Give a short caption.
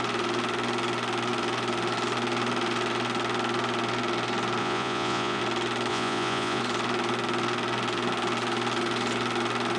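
Steady whirring hum of a film projector motor running, unchanging throughout, with a few constant tones over a bed of hiss.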